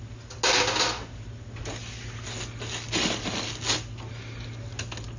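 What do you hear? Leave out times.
Oysters being shucked by hand with a knife: irregular clicks and scraping of the blade against shell, dull knocks as shells are handled and dropped, and rustling of a plastic bin liner. A steady low hum runs underneath.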